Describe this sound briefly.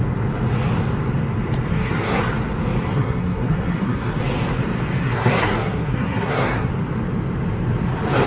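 2008 Toyota Auris 1.6 manual being driven, heard from inside the cabin: steady engine and road noise.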